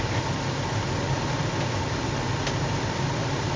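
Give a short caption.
Steady low hum of room background noise, unchanging throughout.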